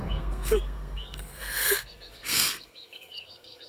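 Birds chirping: short high calls scattered through, then a rapid string of repeated chirps near the end. Under them a low rumble fades out about three seconds in, with two brief hissing swells.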